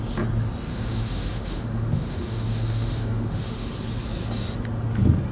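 Whiteboard duster rubbing across a whiteboard to erase marker writing, in several long hissy strokes with short pauses between them. A soft thump comes near the end.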